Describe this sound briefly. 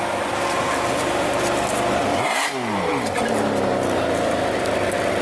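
Ferrari 599 GTB Fiorano's V12 engine running at low speed.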